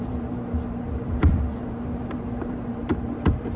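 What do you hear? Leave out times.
Small clicks and knocks of a screwdriver and hands on the hard plastic housing of a motorcycle headlight assembly as its screws are taken out.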